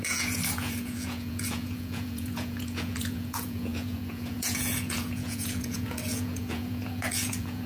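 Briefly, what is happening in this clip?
Metal fork and spoon clicking and clinking against a stainless steel plate, in scattered single knocks, as food is cut and scooped from it.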